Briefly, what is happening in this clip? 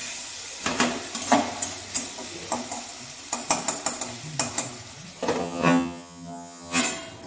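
Potatoes frying in mustard oil in a metal kadhai, a steady sizzle, while a metal spoon stirs and scrapes them with repeated clinks and knocks against the pan. A metal lid is lifted off and set back on.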